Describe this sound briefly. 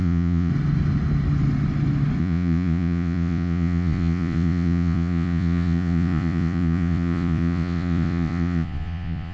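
John Deere 2056 combine harvester running at working speed while cutting wheat.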